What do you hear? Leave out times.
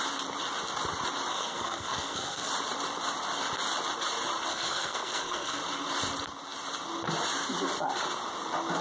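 Crepe paper rustling and crinkling as a large folded sheet is opened out and smoothed by hand.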